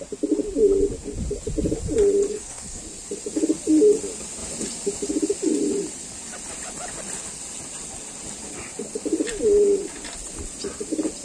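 Domestic pigeons cooing in repeated low phrases, a run of coos, a pause of about three seconds, then more coos.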